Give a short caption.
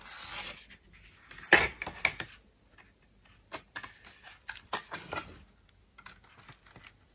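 Hands handling a cardboard collector's booklet, its paper inserts and a clear plastic slipcase: intermittent rustling, scraping and small ticks as the inserts are pushed back and the book is slid into the sleeve.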